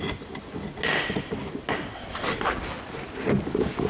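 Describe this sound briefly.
Scattered knocks and tool clatter.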